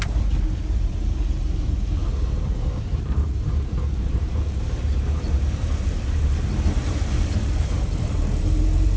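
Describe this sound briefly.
Land Rover Series II engine running as it drives slowly along a rough dirt track, heard from inside the cab: a steady low drone whose pitch wavers gently with the throttle.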